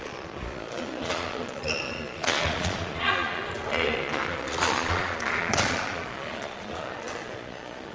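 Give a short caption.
Indistinct voices echoing in a large sports hall, with scattered sharp knocks and thuds from badminton play on a neighbouring court.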